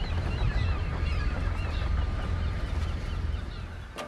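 Low, steady rumble of a boat's engine on the water with many short bird calls over it, fading away near the end.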